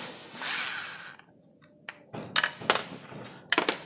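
Daewoo 3.6 V cordless screwdriver running for about a second as it drives a screw, followed by several sharp clicks and knocks.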